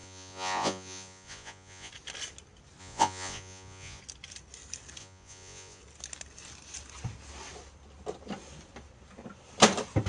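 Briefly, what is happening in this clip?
Plastic detector housing and pliers handled while the unit is taken apart: scattered sharp clicks and knocks with rubbing and rustling between.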